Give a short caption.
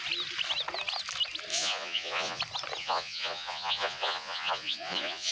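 A flock of young chicks peeping without pause: many short, high calls overlapping, with a few sharp clicks scattered among them.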